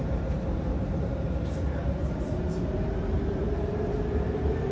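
Dubai Tram running, heard from inside the passenger car: a steady low rumble and hiss, with a motor whine that rises slowly in pitch through the second half.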